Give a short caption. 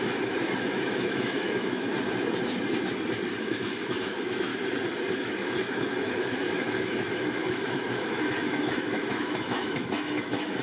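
Train rolling past on steel rails: a steady rumble with a continuous clatter of wheels over the rail joints.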